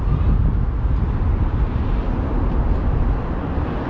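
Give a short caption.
Road traffic on a city street: cars and buses passing close by, a continuous low rumble of engines and tyres.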